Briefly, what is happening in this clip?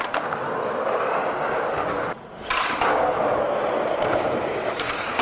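Skateboard wheels rolling on the smooth concrete floor of a parking garage, a steady rolling noise broken by a few sharp clacks of the board hitting the ground.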